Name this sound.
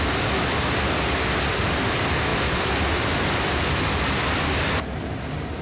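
rain, forge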